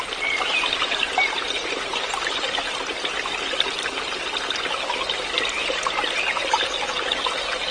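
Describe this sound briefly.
Steady, even sound of running water, like a trickling stream, with no breaks.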